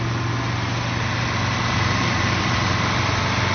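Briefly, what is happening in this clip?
Iveco Aifo diesel engine of a New Holland TX68 combine harvester running steadily, heard up close in the engine bay.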